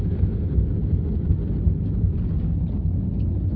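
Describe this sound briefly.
Airliner cabin noise as the plane rolls along the runway: a loud, steady low rumble of jet engines and wheels on the runway.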